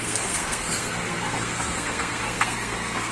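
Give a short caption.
A steady low motor hum over a background of outdoor noise.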